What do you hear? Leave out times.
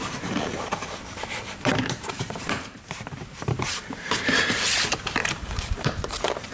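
Plastic door sill trim of a pickup being pressed and tapped down by hand.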